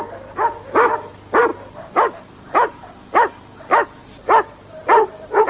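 A dog barking over and over in an even rhythm, roughly one bark every half second, with two quick barks close together near the end.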